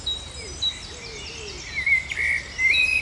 Soundscapes > Nature
2025c0519 12h58 Albi Table vers aire de jeu lEchapee Verte
Subject : Date : 2025 05/May 19 around 13h Location : Albi 81000 Tarn Occitanie France Weather : Hardware : Zoom H2n on a "gooseneck/clamp" combo for action cams. Processing : Trim and normalised.
81000, albi